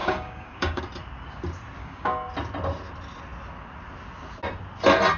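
Metal exhaust header knocking and scraping against the car's underside as it is worked up into place: several short clanks with a brief ring, the loudest about half a second in and near the end.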